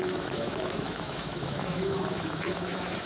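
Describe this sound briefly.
Refined oil in an iron kadhai sizzling steadily as a maida-batter-coated vegetable cutlet deep-fries.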